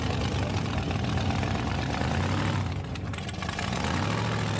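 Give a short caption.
Two drag-race engines idling loudly side by side at the starting line, a supercharged rat rod and a turbocharged Chevy pickup. Their idle note shifts in pitch a few times as they wait to launch.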